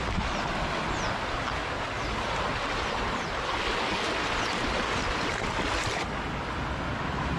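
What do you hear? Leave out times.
Small sea waves lapping and washing against a concrete pier footing and rocks, with wind rumbling on the microphone.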